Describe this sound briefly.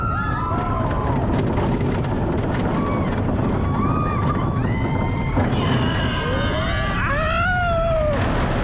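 Cheetah Hunt launched steel roller coaster train in motion: a steady rush of wind over the microphone and the train's running rumble.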